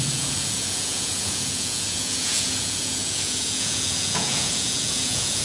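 Steady hiss and low hum of running workshop machinery, with two faint clicks partway through.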